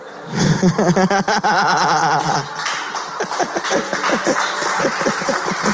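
Laughter after a joke in a sermon: a loud burst of rapid, wavering ha-ha pulses lasting about two seconds, then lighter scattered chuckling.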